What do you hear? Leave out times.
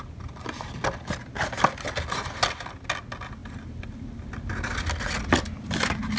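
Folded designer-series paper rustling in the hands as the sides of a small paper basket are brought together and pressed into place, in short scattered rustles and light taps.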